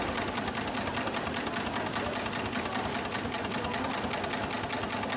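9366HM heavy-duty long-arm zigzag sail-making sewing machine running steadily, a rapid, even clatter of needle strokes as it stitches through a thick layered fabric patch. It stops near the end.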